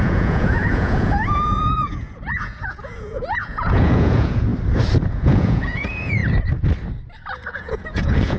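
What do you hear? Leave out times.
Heavy wind rush buffeting the on-board microphone of a SlingShot reverse-bungee ride as the capsule is launched and swings through the air, with repeated high-pitched screams from the two riders.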